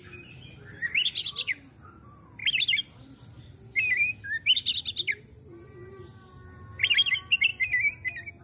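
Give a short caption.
Oriental magpie-robin (kacer) singing.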